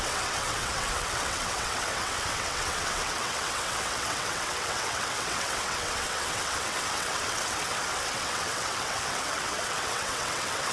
Running water, distant hikers
Cours d’eau, randonneurs lointains
Campan, France, 31 December 2017